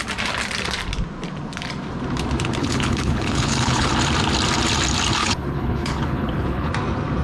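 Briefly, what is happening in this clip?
Kitchen cooking sounds: a knife slitting a plastic packet on a cutting board, with rustling and knocks.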